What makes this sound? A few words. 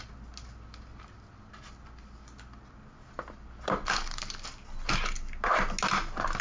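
plastic wrapper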